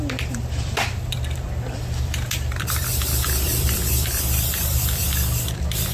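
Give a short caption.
Aerosol spray-paint can spraying.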